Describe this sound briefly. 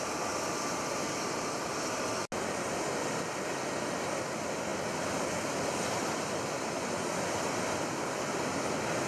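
LCAC hovercraft's gas turbine engines, lift fans and ducted propellers running with a loud, steady roar.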